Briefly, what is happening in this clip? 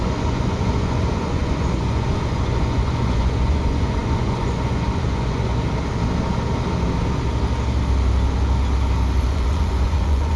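Heavy truck's diesel engine pulling steadily under load as the truck is towed up a steep muddy hill, heard as a deep rumble from inside the cab.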